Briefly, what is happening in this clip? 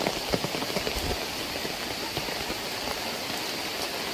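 Heavy rain falling steadily, a continuous even hiss.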